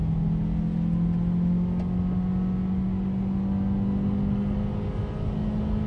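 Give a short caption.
Mazda CX-3's four-cylinder engine under full-throttle acceleration, heard from inside the cabin, its revs rising and dropping at each upshift of the six-speed automatic.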